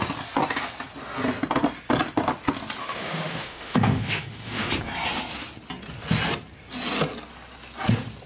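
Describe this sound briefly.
Metal spoon and scraper scraping and crunching through thick frost build-up inside a freezer, in many short, irregular strokes.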